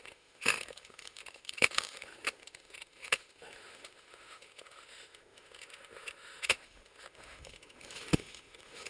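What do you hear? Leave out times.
Ice axe picks swung into frozen waterfall ice.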